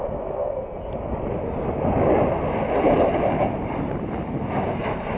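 Jet noise of a Su-27 fighter's twin turbofan engines as it flies past overhead, a steady rush that swells about one and a half to two and a half seconds in, with wind buffeting the microphone.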